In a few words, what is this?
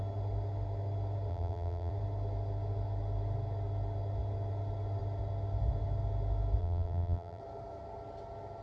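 electrical hum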